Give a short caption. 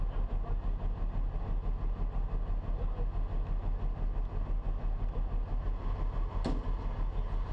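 Tow truck's diesel engine running steadily, a loud low rumble with an even rapid pulse, heard close by.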